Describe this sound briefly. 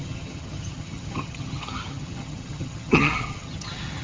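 A person's faint, breathy exhalations, a few at a time, over a steady low hum.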